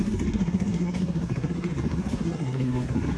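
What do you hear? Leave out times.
Ducati 1299 Panigale R Final Edition's 1285 cc L-twin idling steadily through a full race exhaust, at an even pitch with a fast, even pulse.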